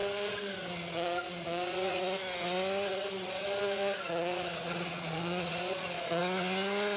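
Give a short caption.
Stihl FS 240 C-E brushcutter's two-stroke engine revving up to full throttle and held high while clearing saplings and brush, with small wavers as the blade bites.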